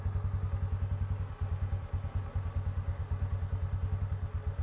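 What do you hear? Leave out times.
Quad bike engine running steadily under way.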